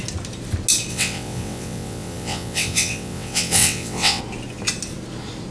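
Small clicks and knocks of a carbon-fibre drone frame and a hex screwdriver being handled and fastened, with one sharp knock about three and a half seconds in.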